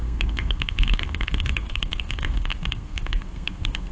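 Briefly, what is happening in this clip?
Fast continuous typing on a Portico mechanical keyboard fitted with lubed and filmed Everglide Water King linear switches and ePBT keycaps, with no silicone dampening in the case: a steady stream of keystrokes that eases off a little in places.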